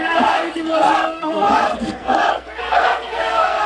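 A crowd of young people shouting, whooping and laughing together in loud, overlapping yells: the audience's reaction to a punchline in a freestyle rap battle.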